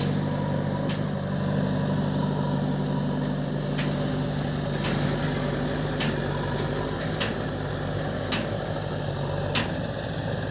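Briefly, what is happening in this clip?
Heavy diesel engine idling steadily.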